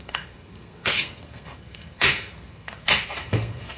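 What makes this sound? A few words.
laptop case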